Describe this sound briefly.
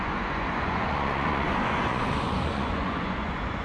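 Steady engine rumble of a canal boat under way, with a low hum and a wash of water and wind noise.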